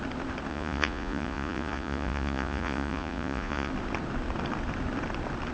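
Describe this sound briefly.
Steady road and wind noise from a camera riding on a bicycle: tyres rolling over asphalt and wind on the microphone.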